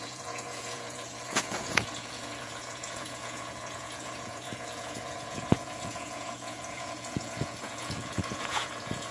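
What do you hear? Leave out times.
A steady machine hum with a watery rush, like a small pump running, under sharp clicks and scrapes.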